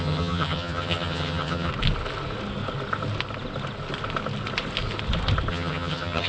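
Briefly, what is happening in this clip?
Bicycle riding noise.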